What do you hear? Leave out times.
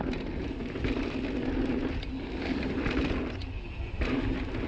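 Mountain bike descending a gravel trail: tyres rumbling and rattling over loose stones.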